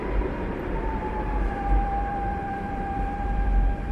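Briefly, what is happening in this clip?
Electric metro train heard from inside the car as it slows along a station platform.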